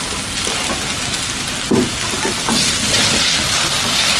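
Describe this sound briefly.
Rice noodles and broccoli sizzling in a hot oiled steel wok while a metal spatula stirs them, with a few knocks of the utensil against the wok.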